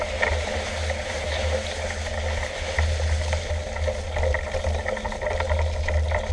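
Mountain bike rolling along a grassy dirt track, heard from a handlebar-mounted camera: a steady rumble of wind on the microphone over tyre noise, with small rattles and clicks from the bike.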